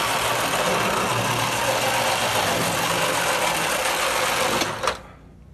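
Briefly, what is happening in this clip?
Marx toy-train motor with double-reduction gears running, its metal wheels rolling on the track.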